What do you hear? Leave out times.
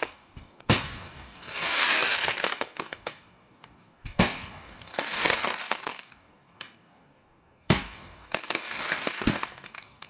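Aerial fireworks display.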